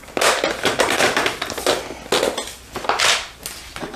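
Paper trimmer's scoring blade drawn along its track across cardstock, a run of irregular scraping clicks, with the card rustling as it is lifted off.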